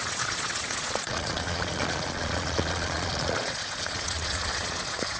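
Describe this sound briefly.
Squirrel stew simmering in a frying pan on a portable gas stove: a steady, faint hiss.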